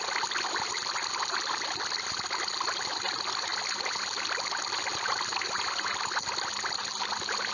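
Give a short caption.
Aquarium water bubbling and trickling steadily without a break, as from an air-stone bubble column.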